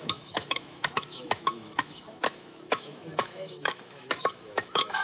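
Hand tools hammering on stone, chipping rock: sharp, irregular knocks, about three or four a second, some with a brief ringing tone.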